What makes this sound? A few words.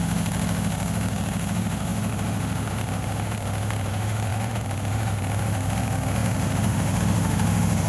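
engine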